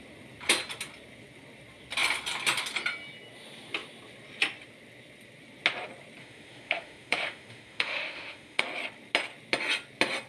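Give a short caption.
A metal utensil clatters and scrapes against a stainless steel sauté pan and a cutting board as chopped onion, cilantro and peppers are pushed into the pan. It comes as sharp clicks and knocks: a few scattered ones.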